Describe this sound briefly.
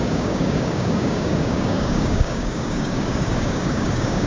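Steady rushing of white water pouring over a river weir and churning in the stopper below, heard close up from the water.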